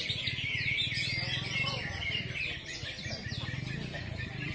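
Many caged cucak ijo (green leafbirds) singing at once: a dense, unbroken chorus of fast overlapping chirps, trills and whistles.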